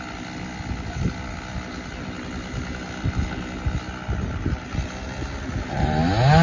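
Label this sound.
chainsaw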